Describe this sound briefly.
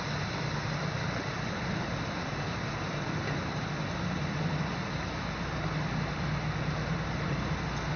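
Steady rush of shallow river water flowing over a gravel bed.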